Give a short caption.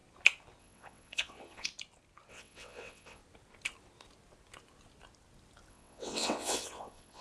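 Close-miked chewing of a mouthful of rice and fish curry, with many small wet mouth clicks and smacks.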